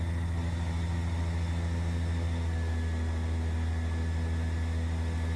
Sound effects > Other mechanisms, engines, machines
Live airboat recording taken from the deck of an airpoat hurtling through the swamps. Live recorded on an iPhone. No dialog, just airboat engine noise.
nature, field-recording, outdoors, Airboat, swamp, boat